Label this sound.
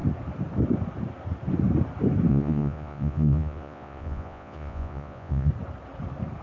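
microphone noise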